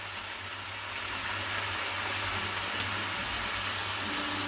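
Vegetables sizzling in a hot pan, a steady hiss that swells a little about a second in, just after broccoli and celery go in.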